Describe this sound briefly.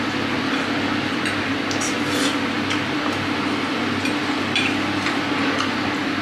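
A few scattered light clicks of forks and spoons against plates as people eat, over a steady low hum.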